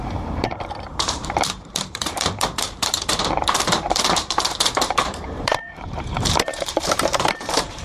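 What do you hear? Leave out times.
Bursts of airsoft gunfire.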